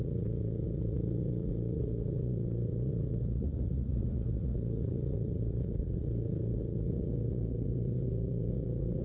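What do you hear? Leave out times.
Kawasaki Ninja 300's parallel-twin engine through a custom aftermarket exhaust, heard from the rider's seat while under way.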